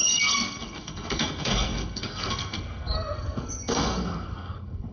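Collapsible steel scissor gate of a vintage Otis elevator being pulled across: it squeals as it starts to move, rattles, and gives a sharp metal clank under two seconds in and another about four seconds in as it shuts.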